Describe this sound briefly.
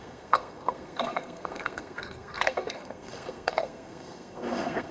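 Irregular metal clicks, clinks and short scrapes as an Allen key fits and tightens socket head cap screws in a light pole's metal slip-fitter joint.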